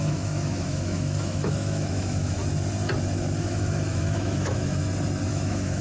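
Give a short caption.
A steady engine drone, with five short sharp knocks spread through it.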